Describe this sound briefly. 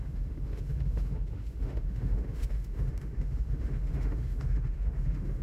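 Off-road vehicle driving over a rough gravel track, heard from inside the cabin: a steady low rumble of engine and tyres, with an occasional knock from a bump.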